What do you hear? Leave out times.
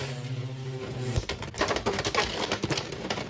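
Beyblade X spinning tops, Shark Edge and Knight Lance, launched into a plastic stadium.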